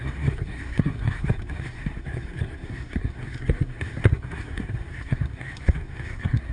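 Footsteps of a person walking briskly through grass, about two steps a second, with wind rumbling on the microphone.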